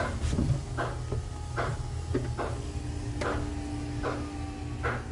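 Steady low machinery hum in a boat's bilge, with short irregular clicks and creaks every half second or so, and a steady mid-pitched tone coming in about halfway through.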